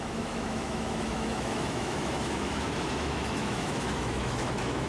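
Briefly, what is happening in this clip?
Heavy diesel trucks driving past on a busy road, with engine drone and tyre and traffic noise.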